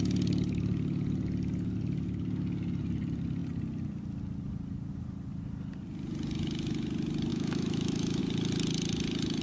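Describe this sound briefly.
Small homebuilt light aircraft's piston engine and propeller running while it taxis.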